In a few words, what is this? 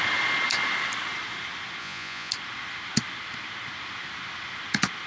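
clicks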